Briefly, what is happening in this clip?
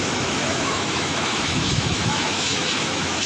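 Typhoon wind and heavy rain.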